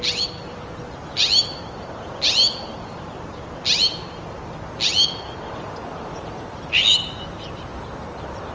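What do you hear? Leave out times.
Northern mockingbird singing: a fast run of rapidly repeated notes.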